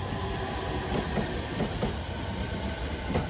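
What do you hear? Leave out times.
Electric commuter train rolling slowly over rail joints into a station.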